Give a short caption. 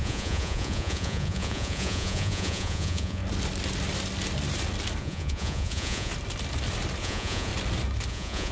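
Heavy rain beating on a moving car's windshield and roof, with sharp hits scattered throughout, over the steady low rumble of the car driving on a wet road.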